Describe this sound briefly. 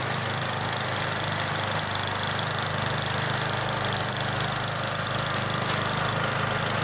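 Old Ariens snowblower's single-cylinder engine running steadily, its loudness swelling and easing a little.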